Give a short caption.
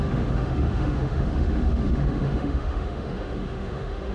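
Car wash rinse water spraying over a van, heard from inside the cabin as a steady rushing noise with a deep rumble.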